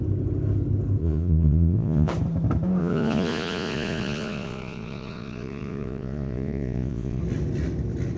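Race car engine running low, then revving up sharply about one and a half seconds in and holding high revs as the car launches hard, with a burst of tyre squeal; the engine note eases off a few seconds later.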